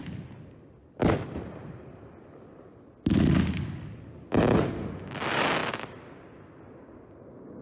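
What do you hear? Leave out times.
A 500 g, 25-shot firework cake firing its aerial shells.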